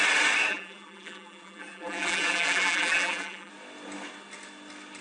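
Brother sewing machine stitching a seam through pinned layers of cushion fabric, running in two short bursts: one that stops under a second in, and another from about two seconds in that stops about a second and a half later.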